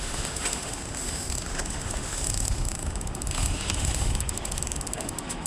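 Wind rumbling on the microphone, with lake water lapping at a rocky bank.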